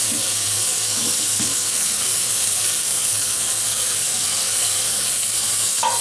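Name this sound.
water tap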